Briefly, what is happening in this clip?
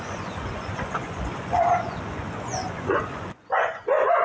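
Dogs barking in repeated short bursts, with birds chirping high above.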